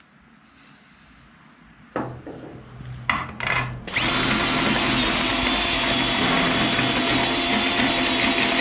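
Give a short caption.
Cordless drill running a step bit through the steel frame rail of a flatbed, enlarging a hole toward 3/4 inch.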